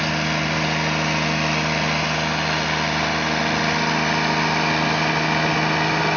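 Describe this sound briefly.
Engine of a remote-controlled tracked Traxx mower running at a steady pitch while the machine mows tall grass, with no change in speed.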